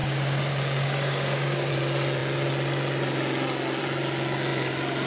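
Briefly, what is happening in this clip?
International Harvester farm tractor's diesel engine running hard at a steady, unchanging pitch while pulling a weight-transfer sled.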